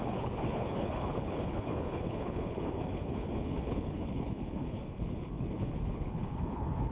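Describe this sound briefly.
Car engine and road noise heard from inside the cabin while the car is driven at speed on a circuit: a loud, steady rumble.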